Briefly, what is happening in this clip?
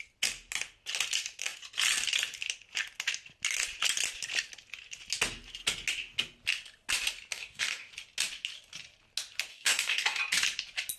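Plastic model aircraft cracking and crunching under espadrille wedge sandals: many sharp snaps and crackles in quick succession.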